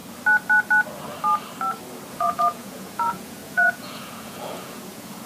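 iPhone Phone-app keypad sounding DTMF touch tones as nine digits are dialled: short two-tone beeps, three in quick succession, then singles and a pair. The tones spell out 9-9-9-7-5-1-1-0-3.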